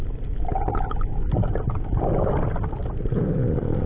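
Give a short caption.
Underwater rushing and gurgling of water against the camera as a diver swims.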